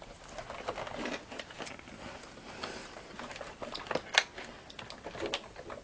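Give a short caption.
Fingers working at the plastic underside of a robot vacuum, seating a battery pack in its compartment: scattered small plastic clicks and taps.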